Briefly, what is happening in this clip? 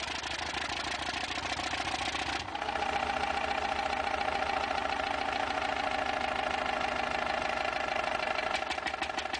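Huge antique multi-cylinder stationary engine with a large flywheel running steadily, with a rapid, even firing beat.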